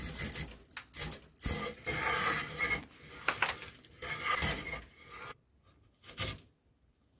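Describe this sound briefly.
A knife blade shaving and scraping an acacia wood handle, in repeated rasping strokes.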